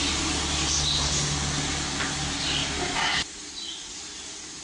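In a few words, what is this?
steamer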